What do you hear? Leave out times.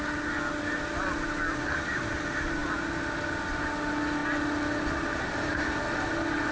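Chairlift drive machinery at the loading station.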